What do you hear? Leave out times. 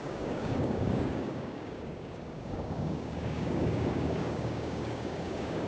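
Sea surf.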